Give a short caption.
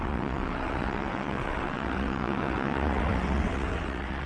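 Street traffic: a motor vehicle passing close by.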